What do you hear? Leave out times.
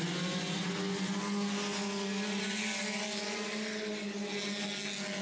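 A pack of compact-class race cars running laps on an oval, their engines revving up and down in pitch.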